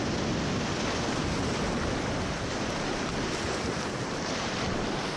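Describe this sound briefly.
Sea surf breaking and surging over shoreline rocks, with white water rushing around the kayak's bow and wind noise on the microphone. The roar swells and eases as each wave comes in and drains off the rocks.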